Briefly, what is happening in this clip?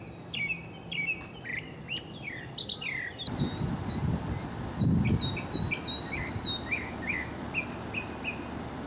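Northern mockingbird singing.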